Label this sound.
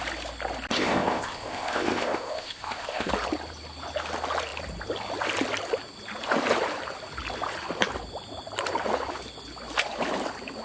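wading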